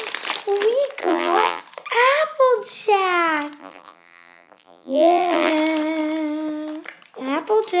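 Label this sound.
plastic packaging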